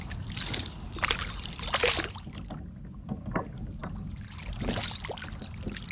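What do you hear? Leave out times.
Water splashing at the side of a kayak in a run of irregular sudden splashes as a hand works in the water beside the hull, over a steady low rumble of moving water.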